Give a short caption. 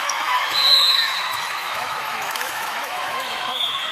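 Volleyball play in a large echoing sports hall.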